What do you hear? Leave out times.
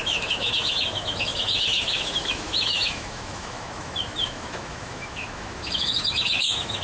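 Young Brahma chicks peeping: many high-pitched cheeps coming in bouts.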